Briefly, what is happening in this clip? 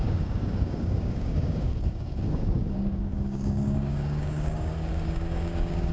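1999 Honda Civic's engine pulling up through the gears.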